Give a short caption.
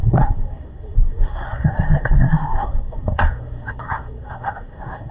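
Irregular rustling and scratching with a few soft thuds.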